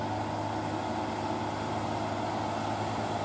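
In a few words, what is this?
dump truck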